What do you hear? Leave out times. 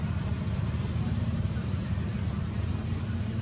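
Motor vehicle traffic with a steady engine hum.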